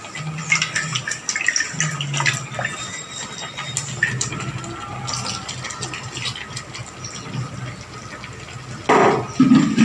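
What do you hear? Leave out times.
Steel ladle knocking against a cooking pan as moringa (drumstick) leaves are stirred into a pan of gravy, with liquid sloshing and dripping.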